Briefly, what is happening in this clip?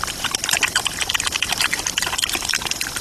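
European badger crunching and chewing dry food.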